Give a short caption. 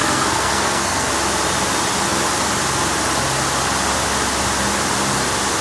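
Steady, even hiss of room noise with a faint low hum underneath, unchanging throughout.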